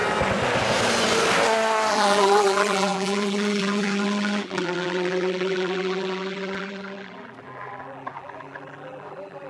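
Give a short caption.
Ford Escort WRC rally car's turbocharged four-cylinder engine at full throttle, pulling up through the gears. The note rises steeply, drops at each upshift and climbs again, with a few short breaks where the throttle is lifted.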